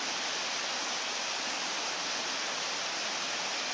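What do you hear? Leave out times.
Steady rushing of a nearby mountain stream, an even, unchanging hiss of running water.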